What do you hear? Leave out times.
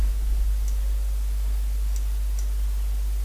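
A few sparse computer mouse clicks over a steady low hum.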